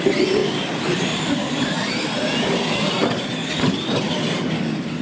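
Radio-controlled monster trucks racing on a concrete floor: electric motors and geartrains whining, rising and falling in pitch as the trucks speed up and slow, with a couple of sharp knocks around three and four seconds in.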